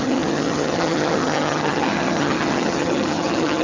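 Dirt late model race cars' V8 engines running hard on the track: a loud, steady engine drone whose pitch wavers slowly up and down, dipping a little near the end.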